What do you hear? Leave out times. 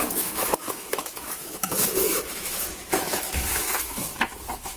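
A cardboard box being opened and unpacked by hand.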